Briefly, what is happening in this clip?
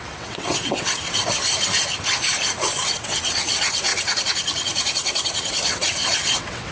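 Wire whisk beating egg yolk and oil against a ceramic bowl, emulsifying it into mayonnaise: three bouts of fast rhythmic scraping.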